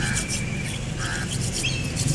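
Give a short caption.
Brush scrubbing a Toyota VVT-i oil control valve (VVT solenoid) in a bowl of cleaning fluid, with many short scratchy strokes. The valve is being cleaned to cure the Corolla's idle hunting up and down.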